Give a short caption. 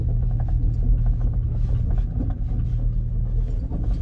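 Toyota FJ Cruiser's 4.0-litre V6 running steadily at low speed on a rough gravel track, heard from inside the cab, with a low rumble from the tyres and suspension and a few short knocks.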